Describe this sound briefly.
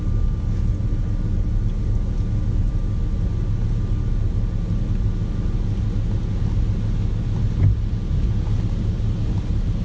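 Truck driving slowly, heard from inside the cab: a steady low engine and road rumble.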